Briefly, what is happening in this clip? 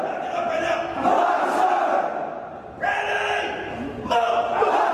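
Many men's voices shouting at once, recruits yelling in unison over drill instructors bellowing commands.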